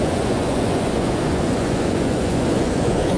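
Rough surf breaking and washing in over sand and rocks: a steady, even rush of water.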